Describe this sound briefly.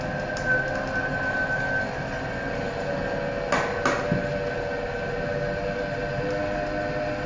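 Slow juicer's motor running with a steady hum while it presses soaked almonds with water. A few short knocks sound over it, from the spout and containers being handled.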